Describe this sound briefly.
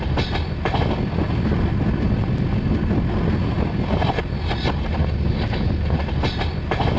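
Passenger train running at speed, heard from an open coach window: a steady low rumble of wheels on rail.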